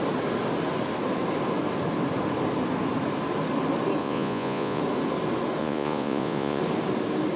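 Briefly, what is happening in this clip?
Steady, even background din with no distinct events, and no clear motor or crane sound standing out from it.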